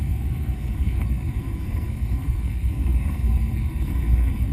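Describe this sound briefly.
Steady low rumble of engine and airflow heard inside the cabin of a Boeing 777-200 descending on final approach with its flaps extended.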